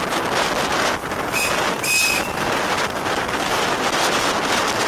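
Steady rush of wind on the microphone over the running noise of a train hauled by the steam locomotive GNR V class 4-4-0 compound No. 85 Merlin, heard from an open window just behind the engine. Two short, high tones sound about one and a half and two seconds in.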